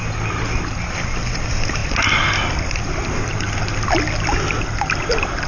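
Creek water running steadily, with small clicks and rustles of a trout being handled in a landing net, and one brief louder rush of noise about two seconds in.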